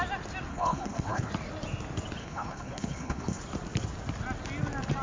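Footballs being touched and kicked on artificial turf: irregular knocks of the ball, with boys' voices calling and chattering among them.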